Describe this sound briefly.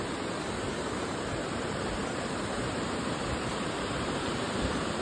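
Rushing water of a rocky river, white water tumbling over boulders: a steady, even rush, with a few short low bumps now and then.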